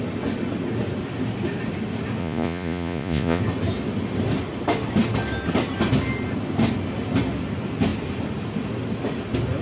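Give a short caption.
Passenger train wheels running on rails.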